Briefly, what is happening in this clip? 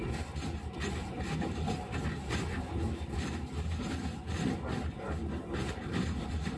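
Sapporo streetcar M100-type car M101 running, heard from inside: a steady rumble of wheels on rail, with frequent knocks and rattles from the track.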